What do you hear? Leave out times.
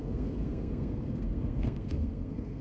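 Car driving along a road: a steady low rumble of engine and tyres.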